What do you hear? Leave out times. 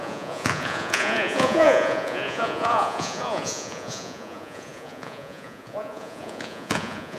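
Basketball being bounced on a gym's hardwood floor.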